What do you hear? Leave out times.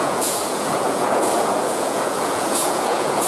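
Automated lumber stacking machinery running: a steady loud mechanical din of conveyors and drives.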